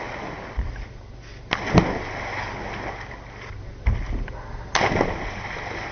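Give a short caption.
Water splashing in a swimming pool as people jump in and thrash about, in three surges.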